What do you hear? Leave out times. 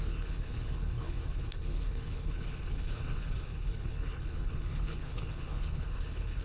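Diesel engine of a rail-mounted tie handler running steadily while its boom works.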